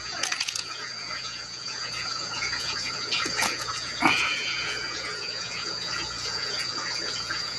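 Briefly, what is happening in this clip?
Metal kitchen tongs clicking and scraping as sliced pork and paper sheets are handled in a foam tray, with irregular sharp clicks.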